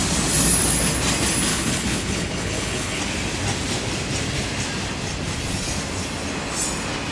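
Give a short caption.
Norfolk Southern diesel freight locomotive's air horn blowing the grade-crossing pattern of long blasts with a short one before the last, over the low rumble of the locomotives working hard up a grade.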